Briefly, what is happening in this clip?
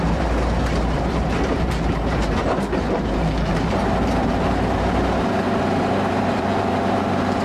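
Vintage military Jeep heard from on board while driving: engine running with road, wind and rattle noise.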